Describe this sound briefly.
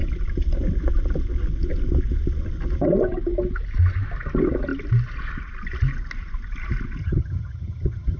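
Muffled underwater sound from a camera held beneath the water: a steady low rumble of moving water with gurgling and scattered knocks and clicks.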